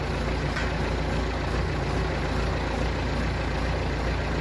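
Farm tractor's diesel engine idling steadily, with one short sharp click about three-quarters of a second in.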